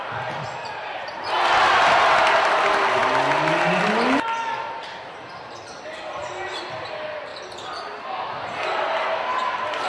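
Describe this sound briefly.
A basketball being dribbled on a hardwood gym floor over the hubbub of a crowd in a large gym.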